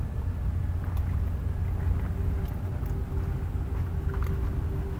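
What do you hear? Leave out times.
Wind buffeting the microphone as a low, uneven rumble.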